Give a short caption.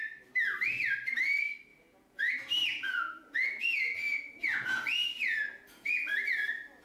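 Silbo Gomero, the whistled language of La Gomera, whistled with fingers in the mouth.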